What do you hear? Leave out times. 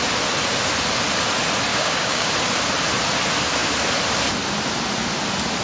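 Small waterfall on a mountain stream, a steady rush of falling water.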